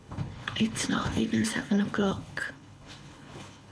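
A woman speaking softly, her words not made out, for about two seconds from half a second in, then a short pause.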